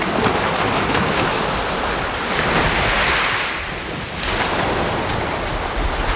烏崁里, Magong City - Small beach
Small beach, Sound of the waves
Zoom H6 + Rode NT4
Penghu County, Magong City, 23 October 2014